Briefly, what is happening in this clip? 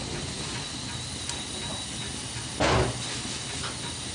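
Wood log fire burning in a fireplace.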